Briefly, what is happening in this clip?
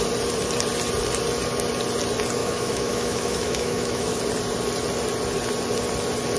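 Minced garlic sizzling in hot oil in a small pan, a steady fizz with scattered little pops, over the steady hum of an induction cooker.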